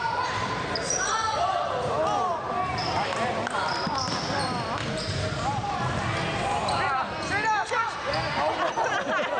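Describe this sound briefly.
A basketball bouncing on a hardwood gym floor during a youth game, with scattered knocks and many short pitched squeaks and calls from the players. It echoes in the large hall.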